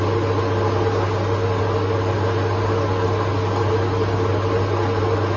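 Hoover H-Wash 500 front-loading washing machine running a colour cycle, its drum turning the laundry: a steady hum with a low drone and a fainter mid-pitched tone, even throughout.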